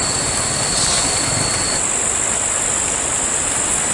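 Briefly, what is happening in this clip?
Insects trilling steadily in a high band over the even rush of a fast-flowing river.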